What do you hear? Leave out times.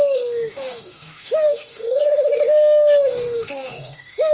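Barbary dove (burung puter) cooing.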